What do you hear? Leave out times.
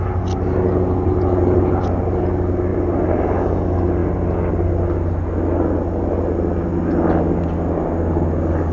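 A steady engine drone with slowly drifting pitch, the loudest thing throughout. Over it, a few light clicks and scrapes of a utility knife cutting into a graft's wood.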